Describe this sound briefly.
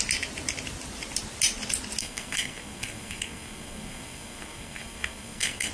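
Small plastic dolls and their clip-on plastic dresses handled and fitted together.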